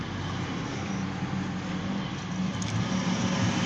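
Diesel locomotive engine running as light power gets under way, a steady low drone that grows louder near the end, heard from inside a car.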